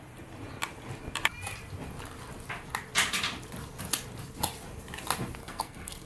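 Border collie gnawing a home-dried bull pizzle (bully stick): sharp crunches and cracks of its teeth on the hard, dry chew at an uneven pace, about one or two a second.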